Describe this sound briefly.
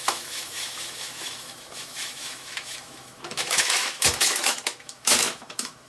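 Dry rice grains pouring from a crinkly plastic bag into a metal cup, a rattling hiss.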